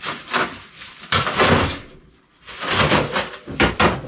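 Rummaging in a kitchen cabinet: a run of rustles and knocks, sharpest about a second in and busiest through the second half.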